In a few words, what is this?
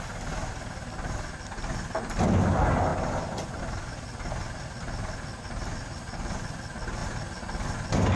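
tractor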